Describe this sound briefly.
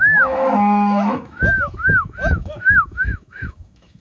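Cattle in a pen.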